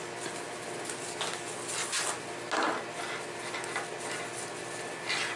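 Braided rope rustling and sliding through the hands as turns are wrapped around a monkey's fist knot, in a few brief faint swishes, the loudest about two and a half seconds in.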